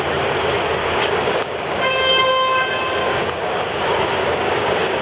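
Loud steady rushing noise, with a single horn blast lasting just under a second about two seconds in.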